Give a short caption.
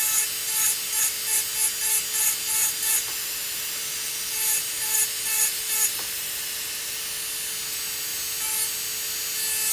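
Rotary engraving handpiece with a very small diamond burr grinding wet glass.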